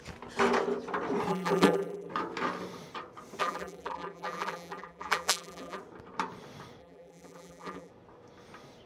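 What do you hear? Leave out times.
Hands working the sheet-steel body of a Country Smokers portable pellet grill: a run of sharp knocks and clicks as a sticker is peeled off and the lid is opened and handled.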